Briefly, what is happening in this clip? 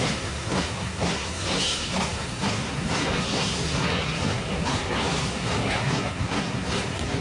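LMS Black Five No. 45379, a two-cylinder steam locomotive, getting a train under way.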